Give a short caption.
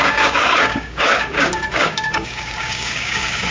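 Sliced pork belly sizzling as it fries in an oiled frying pan, a steady hiss that cuts off and comes back. In between come a run of sharp clicks of chopsticks against the pan as the fried pieces are lifted out.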